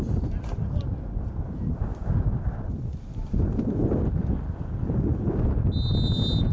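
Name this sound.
whistle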